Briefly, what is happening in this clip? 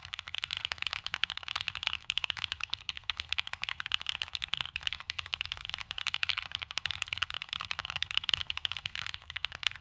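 Continuous typing on a Bear65 v2 Alice-layout mechanical keyboard with Red Jacket switches in an aluminium plate, case foam fitted and tape over the PCB flex cuts. Rapid key clacks.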